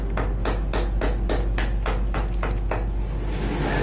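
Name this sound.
hand clapping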